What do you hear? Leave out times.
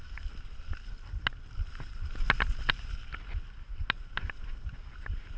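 Mountain bike descending a rough dirt trail at speed: steady wind rumble on the microphone with frequent rattles, clicks and knocks from the bike and tyres over rocks and bumps.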